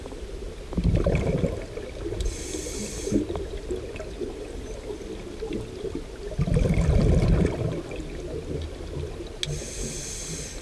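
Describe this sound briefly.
Scuba diver breathing through an open-circuit regulator underwater: four exhalations come out as low bursts of bubbles, each followed a little later by the shorter hiss of an inhalation through the regulator.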